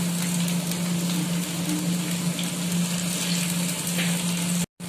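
Gima-leaf fritters (bora) frying in mustard oil in a pan: a steady sizzle, with a light knock at the start. The sound cuts out briefly near the end.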